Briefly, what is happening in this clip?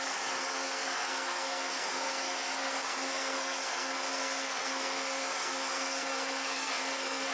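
Manual engine lathe running steadily while a boring bar cuts the bore of a 4140 steel cylinder gland: an even machine hum with a constant low tone under a steady whirr that does not change.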